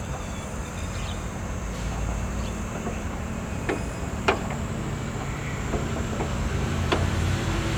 Huanhe W. Rd., Banqiao Dist., New Taipei City - Construction Sound
Riverside Park, Construction Sound
Zoom H4n +Rode NT4
New Taipei City, Taiwan, 19 January 2012